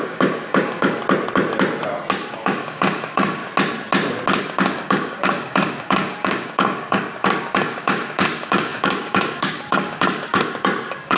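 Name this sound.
knockdown tool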